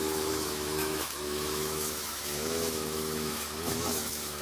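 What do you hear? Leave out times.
Kawasaki TJ45 two-stroke brush cutter engine running at high revs while cutting overgrown grass.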